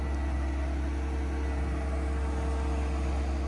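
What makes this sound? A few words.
machine hum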